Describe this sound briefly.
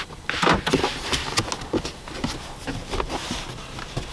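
Hands pressing and knocking on the front door's interior trim of a 2022 Lexus ES 350, on the window-switch panel, the door card and the top of the door, while checking it for creaks and rattles. A string of clicks and knocks.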